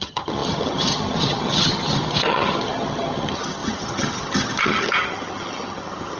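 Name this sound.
knife chopping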